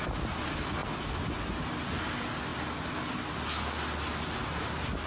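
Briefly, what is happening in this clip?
Storm wind blowing hard across the phone's microphone: a steady rushing noise with heavy low buffeting.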